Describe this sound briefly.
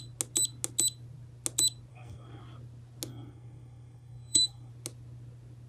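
FNIRSI HS-02 smart soldering irons beeping at each button press.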